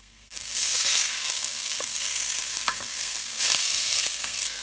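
Loud sizzling of a liquid puréed sauce poured into a hot pot of chickpeas frying in oil and spices. The sizzle starts suddenly about half a second in, with a few small pops and clicks, and eases off near the end.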